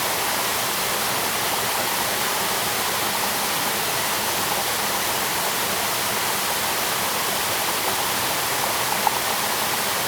茅埔坑溪, Nantou County - the stream
In the stream
Zoom H2n MS+XY